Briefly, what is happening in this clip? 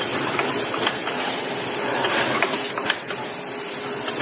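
Automatic blister packaging machine running: a steady mechanical hiss with frequent sharp clicks from its moving parts.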